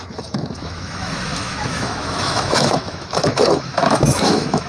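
Wooden back panel of an active speaker cabinet being worked loose and pulled off by hand: scraping with a run of irregular knocks and clicks of board against the cabinet, the sharpest about three seconds in.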